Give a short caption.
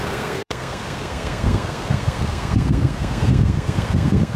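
Small waterfall spilling over a stone wall into a pond.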